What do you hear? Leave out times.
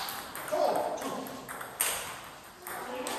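Table tennis balls clicking off bats and tables in quick, irregular strikes, from rallies on more than one table. Voices can be heard in the background.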